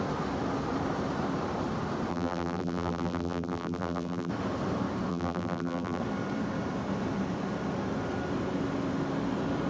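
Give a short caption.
Wirtgen W 210 i cold milling machine's large diesel engine running steadily at a constant speed, a loud hum with a low steady tone.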